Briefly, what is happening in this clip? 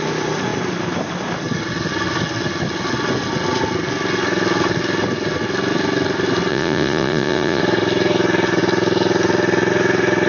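Apollo 125cc pit bike's single-cylinder four-stroke engine running while the bike is ridden, its note rising and dipping with the throttle.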